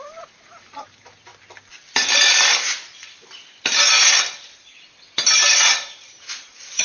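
A hoe scraping and pushing through mortar on a concrete slab, four strokes about a second and a half apart. Faint chicken clucks are heard just before the first stroke.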